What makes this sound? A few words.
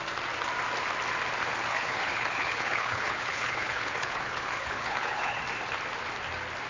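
audience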